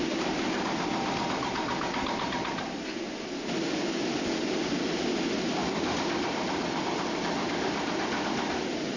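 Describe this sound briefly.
Steady drone of food-processing machinery running, its tone changing abruptly several times.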